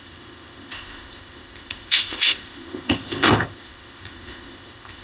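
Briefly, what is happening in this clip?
Self-adjusting wire stripper clacking on thin wire.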